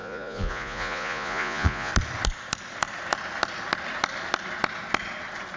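Legislators applauding a birthday greeting. A spread of clapping rises under a second in, and one clapper's claps stand out sharp and evenly spaced, about three a second, for roughly three seconds.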